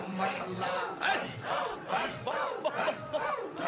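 Zikr chant: many men's voices shouting a repeated phrase in unison, in a fast steady rhythm of about three beats a second, amplified through microphones.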